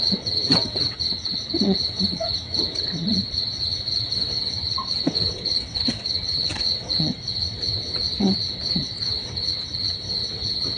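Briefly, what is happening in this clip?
Insects chirping in a steady, fast-pulsing high trill.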